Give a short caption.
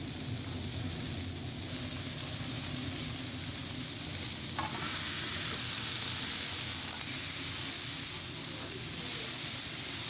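Food frying with a steady sizzle, over a low steady hum.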